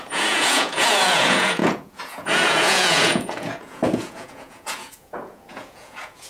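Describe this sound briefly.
Cordless drill driving screws into wooden trim.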